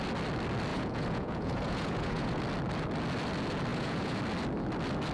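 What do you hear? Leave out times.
Loud, steady wind noise buffeting the microphone of a camera mounted on a racing bicycle moving at about 37 km/h.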